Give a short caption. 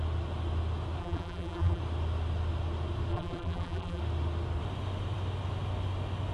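Steady cockpit noise of a Learjet 60XR business jet in descent: rushing airflow and the hum of its twin turbofan engines.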